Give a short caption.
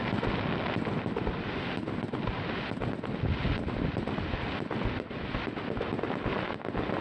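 Aerial firework shells bursting one after another.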